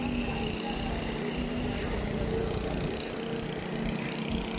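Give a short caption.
Diesel engine of a truck-mounted concrete pump running steadily under load, a continuous low drone with a steady hum.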